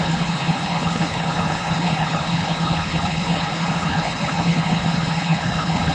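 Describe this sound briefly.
Propane burner on a 1 lb cylinder burning steadily under a pot of water: an even, unbroken roar with a constant low hum, while the water heats but is not yet boiling.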